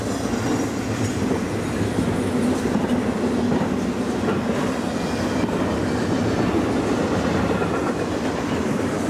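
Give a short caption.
Double-stack container freight cars rolling past at track speed: a steady rumble of steel wheels on rail with a continual clickety-clack of wheel clicks.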